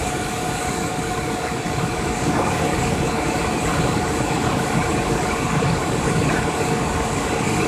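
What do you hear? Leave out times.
Cage-type cable laying-up machine running, its rotating bobbin cage making a steady, dense mechanical noise with a faint steady whine.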